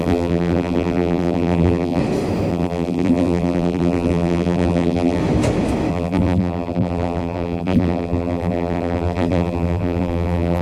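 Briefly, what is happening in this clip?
Noto Railway NT200 diesel railcar running along the line, heard on board: a steady diesel engine drone over rolling wheel noise, with scattered clicks as the wheels cross rail joints.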